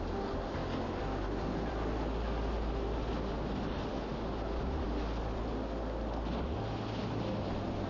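Whitewater rapids rushing loudly around a packraft, with a low wind rumble on the microphone.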